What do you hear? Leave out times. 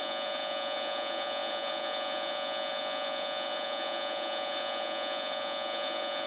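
Milling machine running at high spindle speed, a small end mill cutting a flat into a round bar: a steady machine whine made of several fixed tones, unchanging throughout.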